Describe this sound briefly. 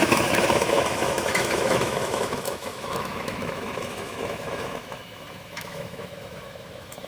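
Pickup truck engine running under load as it tows a shed on a trailer.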